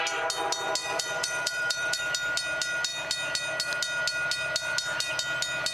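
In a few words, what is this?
train horn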